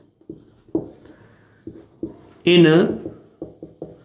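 Marker pen writing on a whiteboard: a string of short taps and scratches as each stroke is made, with a faint brief squeak a little over a second in. A man's voice says one word past the middle, louder than the writing.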